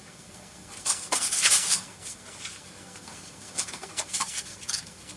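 Short clicks, taps and scrapes of blue PVC water pipe and fittings being handled and worked by hand, loudest in a cluster about a second in, over a low steady hum.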